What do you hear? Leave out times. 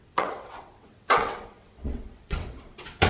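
Powdered drywall joint compound rustling as it is emptied from its bag into a plastic bucket.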